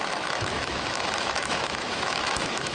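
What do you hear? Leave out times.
Fireworks display with crackling shells bursting: a dense, continuous crackle of many small pops.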